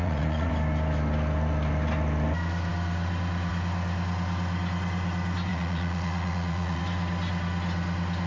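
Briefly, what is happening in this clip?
Tractor engine running steadily at working speed, heard close up from an Oliver 1650 pulling a hay rake. The engine note changes abruptly several times.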